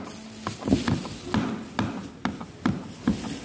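Kitchen knife chopping a soft banana peel on a plastic cutting board: a string of short knocks of the blade on the board, about two a second and slightly uneven.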